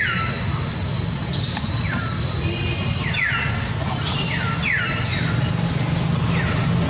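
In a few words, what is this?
animal call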